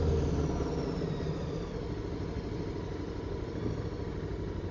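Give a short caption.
Motorcycle on the move with heavy wind noise on the microphone.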